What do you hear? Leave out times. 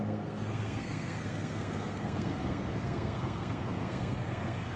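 Heavy diesel trucks passing in a slow procession, their engines running and changing pitch as they pull along.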